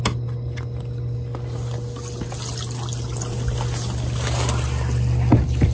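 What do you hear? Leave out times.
Hot tub running.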